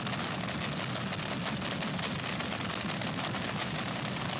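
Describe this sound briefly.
Supercharged engine of an AA/FA fuel altered drag car running at a loud, steady idle.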